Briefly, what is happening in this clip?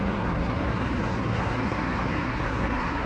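A Cheetah rice combine harvester running steadily.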